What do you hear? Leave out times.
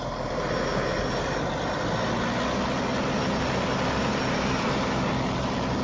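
Farm tractor's diesel engine running loud and steady at raised revs under load while towing a vehicle stuck in mud.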